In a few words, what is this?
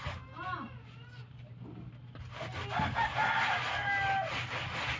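rooster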